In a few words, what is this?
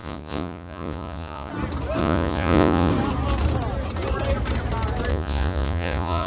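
car engine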